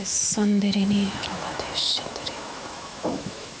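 A woman whispering softly into a handheld microphone, half-voiced and mostly in the first half, with sharp hissing s-sounds.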